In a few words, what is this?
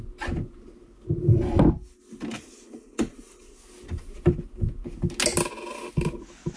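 metal tool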